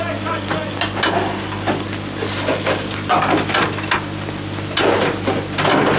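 Scattered clinks and knocks of pots and dishes being handled at a kitchen stove, over a steady low hum.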